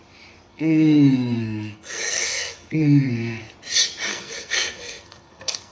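A man's wordless voice: three drawn-out vocal sounds, each sliding down in pitch, with a breathy exhale between them. Then scattered crackles and clicks as hands work over a roasted pig's head.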